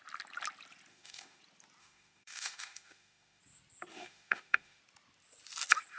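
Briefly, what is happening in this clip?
Kitchen knife chopping spring onions on a wooden chopping board.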